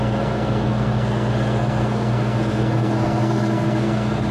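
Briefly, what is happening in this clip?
John Deere 4066R's diesel engine running steadily under the loader, heard from inside the tractor cab.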